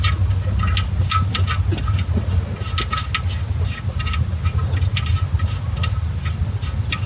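Engine oil still dripping from the drain hole into the drain pan: faint plinks, about two a second and unevenly spaced, over a low steady hum. The last of the old oil is draining before the drain plug goes back in.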